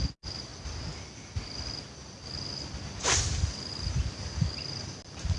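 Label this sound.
insect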